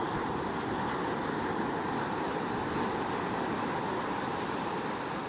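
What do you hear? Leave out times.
Ocean surf washing onto a sandy beach: a steady rush that swells and eases.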